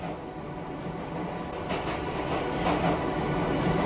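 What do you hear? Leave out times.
Diesel locomotive approaching on rails, growing steadily louder: a steady engine drone over a running rumble, with occasional clicks from the wheels.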